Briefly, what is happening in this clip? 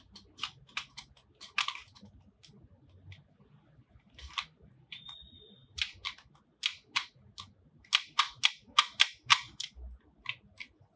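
Sharp plastic clicks from a Baseus Rotation universal travel adapter as its plug slider and body are worked by hand, coming in two quick runs of many clicks.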